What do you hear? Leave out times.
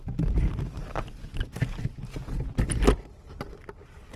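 Handling noise of a snapped shear bolt being held up against a new shear bolt.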